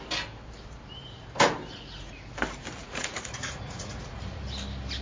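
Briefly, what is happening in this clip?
Metal grill parts and hardware clinking and knocking as they are handled and fitted by hand.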